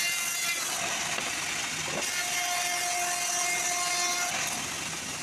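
Homemade bandsaw mill running steadily while its blade rips a teak board lengthwise: a continuous machine hum with a whining tone that sets in about halfway through, over the hiss of the blade cutting wood.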